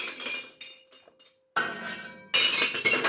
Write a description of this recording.
parking place in front of supermarket. stafsäter recordings. recorded july, 2008.